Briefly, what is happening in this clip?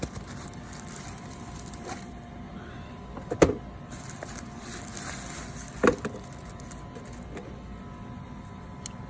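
Binocular packaging being unwrapped by hand: a cardboard box handled and a plastic bag crinkling in short bursts.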